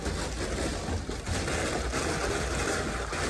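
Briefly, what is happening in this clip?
Clear plastic packaging bag crinkling and rustling as it is handled, with irregular soft crackles.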